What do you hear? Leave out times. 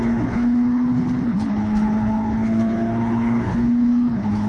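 Renault Twingo R2 rally car's 1.6-litre four-cylinder engine heard from inside the cabin, driven hard: the engine note keeps climbing under full throttle and dropping at each gear change or lift.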